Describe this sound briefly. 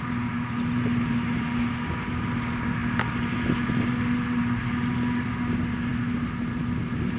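Claas Jaguar 850 forage harvester and an MTZ 3022 Belarus tractor running together while the harvester chops maize for silage and blows it into the tractor's trailer: a steady machine hum at an even level.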